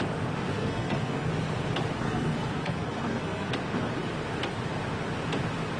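Steady road and engine noise inside a moving car's cabin, with a sharp tick repeating evenly about once a second.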